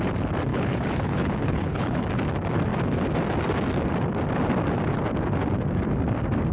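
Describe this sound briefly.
Loud, steady wind buffeting the microphone while riding in the open bed of a moving pickup truck, with road and truck noise underneath.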